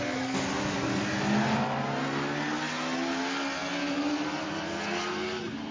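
Sport motorcycle engines on a race track accelerating out of a corner and riding past. The engine note climbs and then drops back in repeated steps. The sound fades a little near the end.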